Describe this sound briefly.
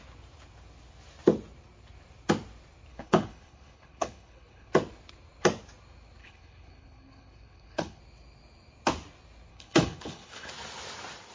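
A blade chopping in repeated sharp strikes.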